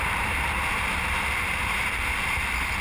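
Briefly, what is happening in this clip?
A steady, unbroken rushing noise at an even level.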